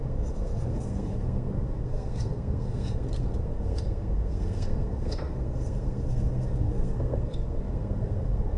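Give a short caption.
Carving knife slicing basswood by hand: irregular, crisp short cuts and scrapes as the blade shaves thin curls off the wood, some strokes louder than others.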